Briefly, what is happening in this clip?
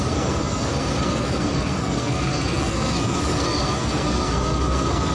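Steady road and engine noise heard inside a moving car's cabin, with a faint steady whine above it.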